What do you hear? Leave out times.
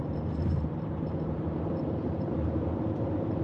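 Steady road and engine noise heard inside a moving minivan's cabin: an even low hum with tyre rumble, and a few light clicks here and there.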